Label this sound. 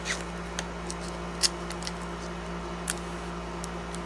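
shrink wrap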